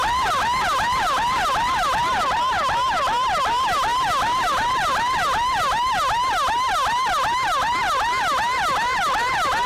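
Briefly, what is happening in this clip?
Emergency siren on a rapid yelp, its pitch cycling quickly up and down without a break.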